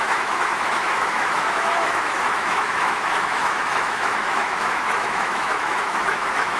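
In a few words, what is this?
applause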